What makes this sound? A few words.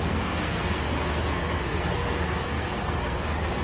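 diesel train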